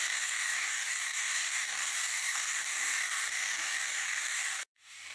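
Chopped amaranth greens sizzling in hot oil in a stainless steel pan as they are sautéed with a wooden spatula, a steady hiss that cuts off suddenly about four and a half seconds in.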